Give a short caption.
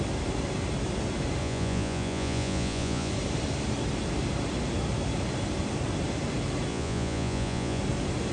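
Steady low rumble and hum of machinery in a yarn-dyeing plant, with three brief spells of added high hiss.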